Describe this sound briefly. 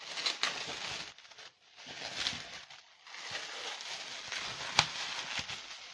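Plastic bubble wrap being unwrapped from a mug by hand, crinkling and crackling in stretches with a few sharp snaps.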